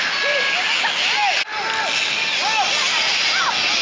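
Players calling and shouting across an outdoor football pitch, many short rising-and-falling calls, over steady background noise. A brief gap about one and a half seconds in.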